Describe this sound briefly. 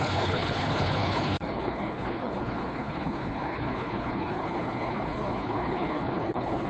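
Boeing 747-400 Freighter's jet engines running at taxi power: a steady jet rumble with a thin high whine.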